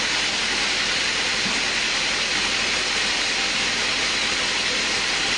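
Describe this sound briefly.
Band sawmill running steadily, its band blade spinning with an even hiss.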